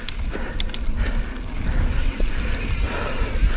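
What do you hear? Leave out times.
Mountain bike riding along a dirt singletrack.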